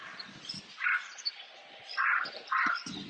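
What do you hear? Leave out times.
Short animal calls, chirps repeated several times with gaps between them.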